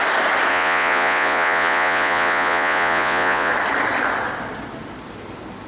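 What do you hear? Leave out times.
Audience applauding, steady and loud.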